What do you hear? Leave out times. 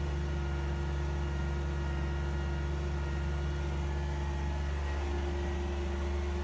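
John Deere 755 compact tractor's three-cylinder diesel engine running steadily and loud.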